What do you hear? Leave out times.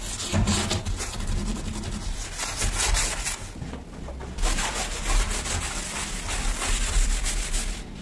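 A cloth rubbed back and forth over a painted door, wiping it in strokes.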